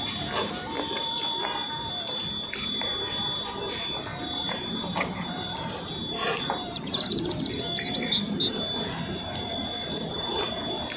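Metal spoons scraping and clicking against a plastic-wrapped tray, with close chewing and mouth sounds of eating ketoprak. A steady high-pitched whine runs behind it.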